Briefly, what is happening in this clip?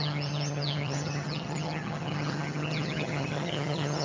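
Many birds calling at once: a dense chorus of short chirps and quick whistles over a steady background din.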